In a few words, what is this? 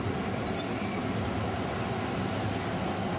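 freight train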